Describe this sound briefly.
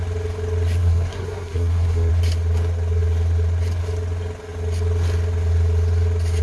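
Diesel dump truck engine, first running under way over rough dirt.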